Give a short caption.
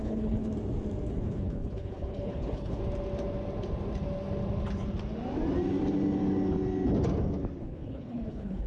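EZ Pack rear-loader garbage truck running, its engine and hydraulics giving a steady pitched hum, with a few sharp metal clanks.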